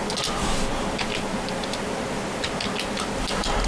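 Computer keyboard keys clicking: a scattered run of single presses at uneven intervals.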